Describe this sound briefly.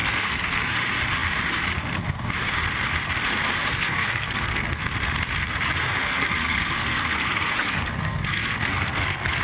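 Loud, steady wind rush of skydiving freefall blasting over a body-worn camera's microphone.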